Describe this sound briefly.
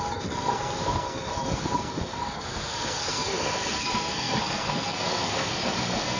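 Steam ploughing engine hauling the plough on its cable: a loud, steady rush of steam and working machinery, with a steady whine over it.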